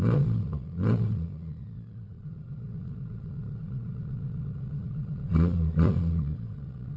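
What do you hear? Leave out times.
Honda Gold Wing flat-six engine with custom-modified exhaust pipes, freshly cold-started.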